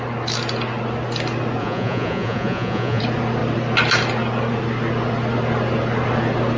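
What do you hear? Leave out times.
Socket ratchet clicking through a few short strokes as the thermostat housing bolts on a Subaru EJ25 boxer engine are snugged down, over a steady low hum.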